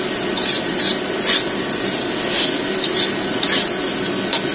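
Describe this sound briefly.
Fried rice sizzling in a non-stick wok while a metal spatula stirs and scrapes it: a steady sizzle broken by frequent irregular scrapes and taps of the spatula against the pan.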